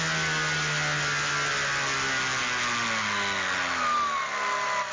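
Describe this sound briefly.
Scorpion 5535-160 brushless electric motor spinning a 24x12 wooden propeller on 10S batteries in a thrust test.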